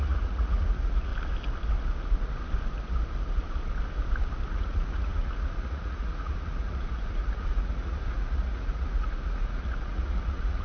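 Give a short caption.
Canoe being paddled on a river: a faint, steady wash of water along the hull with paddle strokes, over a low steady rumble.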